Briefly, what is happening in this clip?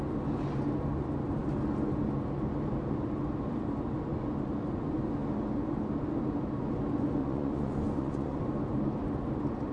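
Car cruising on a paved road, heard from inside the cabin: steady engine hum and tyre noise.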